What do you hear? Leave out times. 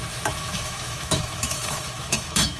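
Chopped onions sizzling steadily in a stainless steel pot as they fry toward light brown.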